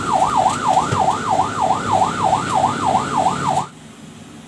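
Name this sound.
ambulance siren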